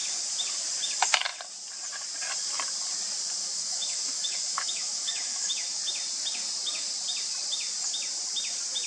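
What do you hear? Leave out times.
A steady, high-pitched drone of insects.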